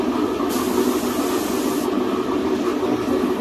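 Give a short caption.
Compressed-air paint spray gun hissing steadily as it sprays paint, over the steady running of its air supply.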